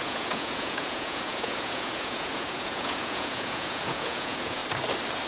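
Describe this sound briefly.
A steady, high chorus of insects, with a few light clicks and knocks from handling 8×10 sheet-film holders.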